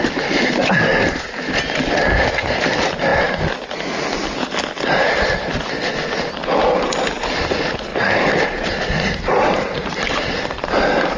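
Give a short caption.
Mountain bike tyres rolling over dry leaf litter, twigs and dirt on a forest singletrack, crunching and rustling unevenly, with scattered clicks and knocks from the bike over bumps.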